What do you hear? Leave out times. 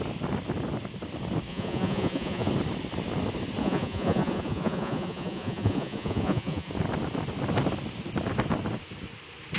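Wind buffeting the microphone in irregular gusts.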